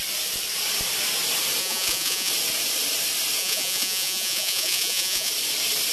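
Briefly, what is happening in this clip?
A pan flaming up high over a gas burner.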